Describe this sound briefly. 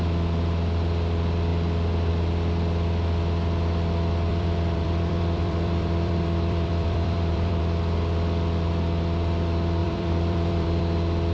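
Cessna 152's four-cylinder Lycoming engine and propeller running steadily in flight, a loud, even drone heard inside the small cockpit.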